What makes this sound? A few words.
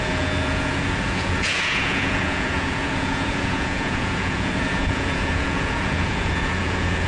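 factory machinery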